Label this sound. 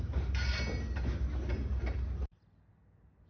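freight train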